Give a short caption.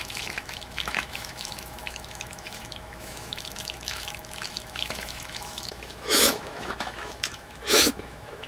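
Thick jjajangmyeon noodles in black bean sauce being mixed with chopsticks in a metal bowl: a run of small sticky, wet clicks and squelches.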